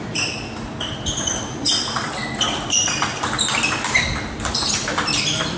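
Table tennis balls clicking off rackets and tables in quick, irregular succession, each hit with a short high ring: a rally, overlapped by play at a neighbouring table.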